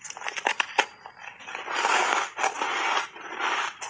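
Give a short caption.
A person biting and chewing a chunk of reshaped ice coated in matcha powder: a rapid run of sharp crunches and cracks.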